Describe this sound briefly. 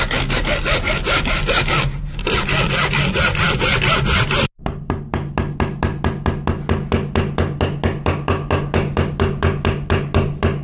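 Teak wood being hand-sawn in rasping back-and-forth strokes, with short pauses.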